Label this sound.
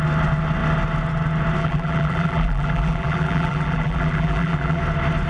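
motorcycle engine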